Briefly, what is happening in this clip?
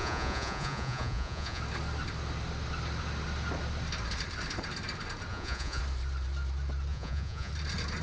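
1969 Chevrolet dump truck's fuel-injected 427 big-block V8 running under load as the truck drives along a gravel road.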